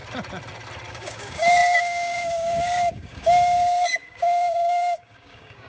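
Steam whistle on a scale-model Allchin steam traction engine blowing three blasts: one long, then two short.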